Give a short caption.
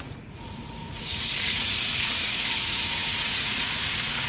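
Chicken broth poured into a hot frying pan of melted butter and garlic.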